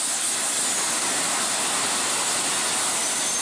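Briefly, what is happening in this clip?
LNER Class A3 steam locomotive 'Flying Scotsman' blowing steam from its cylinder drain cocks.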